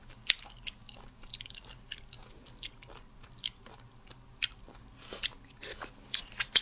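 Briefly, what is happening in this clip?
Close-up eating of small spiced sea snails: chewing, with many short clicks as the shells are handled and the meat is picked out with a toothpick.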